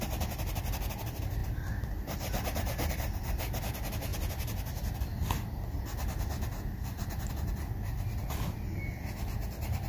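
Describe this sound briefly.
Coloured pencil shading on paper: a steady scratchy rubbing, with a few sharp clicks scattered through.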